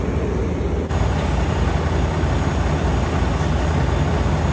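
Large truck engine idling: a steady low rumble.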